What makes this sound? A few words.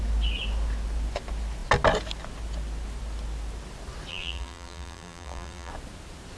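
bird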